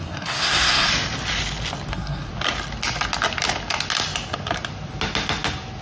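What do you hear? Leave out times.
A plastic pouch of risotto rice crinkling and crackling as it is handled and opened.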